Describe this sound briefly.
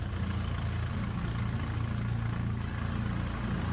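An engine running steadily with a deep, even drone.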